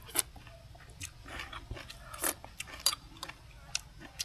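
A person eating with a spoon from a ceramic bowl: irregular light clicks of the spoon against the bowl, about a dozen in all, with chewing in between.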